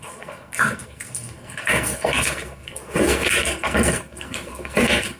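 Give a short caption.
Two people eating rice and fish curry with their hands: fingers squelching and mixing rice on their plates, with chewing and mouth noises coming in short irregular bursts.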